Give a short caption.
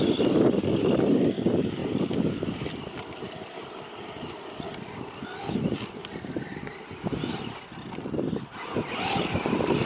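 DF-Models Desert Truck RC model running across a ploughed field, its motor whining up and down in pitch as it speeds up and slows, over a rushing noise that swells and fades.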